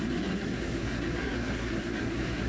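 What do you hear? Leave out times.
Kawasaki ZX-7 750 sport bike's inline-four engine idling steadily through a Muzzy aftermarket exhaust, running on a little choke while still cold.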